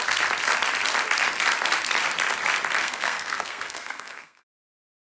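Audience applauding: dense, steady clapping that dies away and cuts off abruptly near the end.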